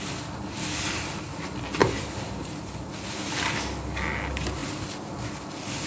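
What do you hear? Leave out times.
Soapy sponges squeezed by hand in a tub of thick laundry-liquid suds.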